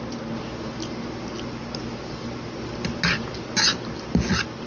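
Person eating a forkful of fried rice close to the microphone. Faint mouth clicks at first, then a few loud, wet chewing smacks in the second half, with a single low thump among them.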